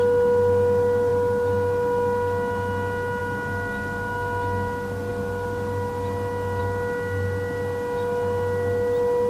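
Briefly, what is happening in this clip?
Civil-defence air-raid siren sounding one long, unbroken tone at a steady pitch: the mourning signal for the national moment of silence for COVID-19 victims.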